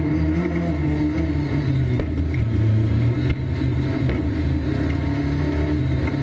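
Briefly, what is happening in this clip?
1300cc stock car engine heard from inside the cockpit at racing speed, its note mostly held steady and dipping and climbing again a few times as the driver lifts and gets back on the throttle through the turns.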